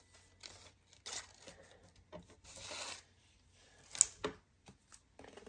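A4 paper being handled and folded by hand: irregular bursts of rustling and rubbing, with one sharp tap a little after three and a half seconds in.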